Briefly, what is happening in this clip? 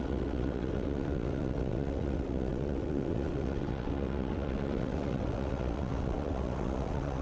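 Motorcycle in motion: steady engine and road noise under a constant low rush of wind buffeting the microphone.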